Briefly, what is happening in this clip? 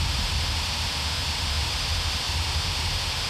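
GhostTube spirit box app putting out a steady hiss of static, with a low rumble underneath.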